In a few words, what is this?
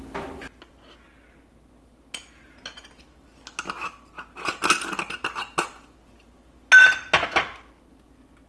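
tea infuser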